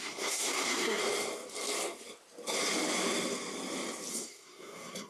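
Taped-together wooden staves being rolled up into a segmented cylinder on a bench: the strips knock and rub against each other as the segments close. It comes in two spells of about two seconds each, with a sharp knock at the start of the first.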